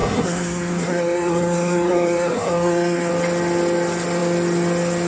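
Hydraulic scrap-metal baler running, its power unit giving a steady, even hum, with a single clunk just after the start.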